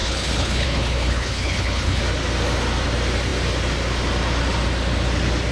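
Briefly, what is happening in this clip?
TIG welding the cap pass on a steel pipe joint: a steady drone of low hum and high hiss from the welding arc and welding machine, unbroken and even in level.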